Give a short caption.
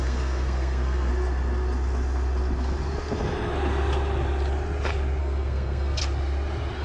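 Diesel engine of heavy earthmoving equipment running steadily with a constant low drone.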